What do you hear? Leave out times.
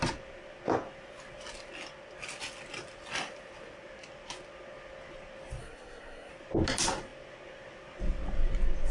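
Light clicks and knocks of PC case parts being handled and fitted together by hand, scattered and irregular.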